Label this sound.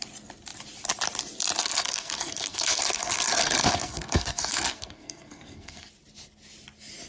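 trading cards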